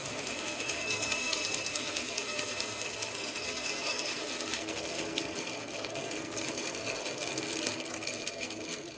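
Bandsaw running and cutting a curve through a piece of wood: a steady motor and blade drone with the rasp of the teeth in the wood. The cut finishes near the end and the noise eases off.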